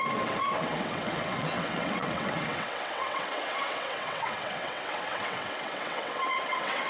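Cement tank wagons of a freight train rolling past on the rails, with a steady clatter of wheels and a few short, high squeals. A low rumble drops away about two and a half seconds in.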